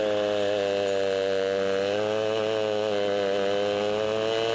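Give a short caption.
Racing kart engine heard from on board at full race pace: the pitch climbs steadily along each straight and drops sharply as the driver lifts for corners, several times.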